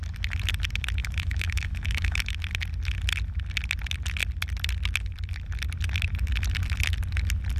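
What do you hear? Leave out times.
Rapid crackling of raindrops hitting the camera over a loud, low, steady rumble.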